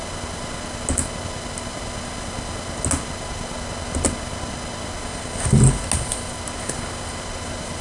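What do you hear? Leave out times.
Scattered single clicks of a computer mouse, about ten of them at irregular intervals, over a steady hiss.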